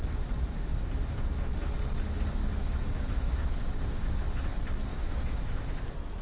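Loud, steady low rumble of city vehicle traffic.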